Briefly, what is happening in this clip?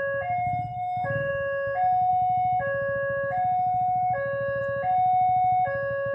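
Railway level-crossing warning alarm sounding a two-tone high-low chime, repeated over and over, with a low rumble underneath: the signal that a train is approaching the crossing.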